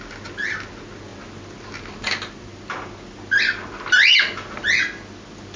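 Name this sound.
parrot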